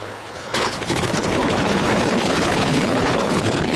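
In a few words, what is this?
wind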